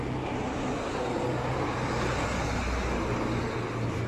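Road traffic noise: a motor vehicle's engine runs with a steady low hum, a little louder in the middle.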